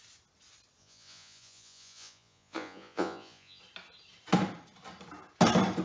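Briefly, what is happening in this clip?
Aerosol can spraying rust-preventive oil onto a cast steel anvil: a faint hiss that starts and stops in short bursts.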